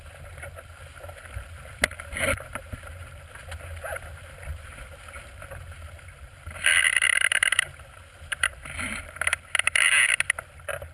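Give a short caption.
Water rushing and splashing along the hull of a small plywood sailboat sailing fast in chop, over a steady low rumble of wind on the microphone.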